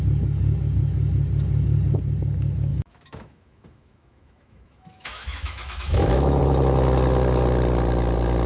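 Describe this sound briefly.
2010 Chevrolet Camaro 3.6-litre V6 with long-tube headers, high-flow cats and an aftermarket axle-back exhaust, heard at the quad tips: idling.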